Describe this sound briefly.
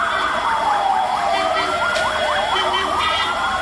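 Sirens of a line of ambulances wailing at once, several slow rising-and-falling sweeps overlapping out of step, over a low rumble of traffic.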